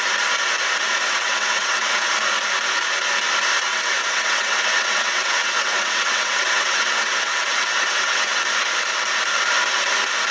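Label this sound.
radio static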